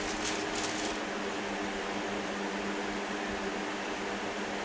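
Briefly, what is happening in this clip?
Masking paper rustling in a few short bursts as it is pushed and folded into a car's engine bay, over a steady mechanical hum.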